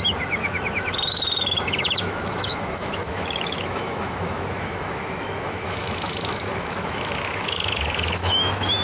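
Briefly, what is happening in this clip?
Caged canary singing in long phrases of chirps and rapid trills.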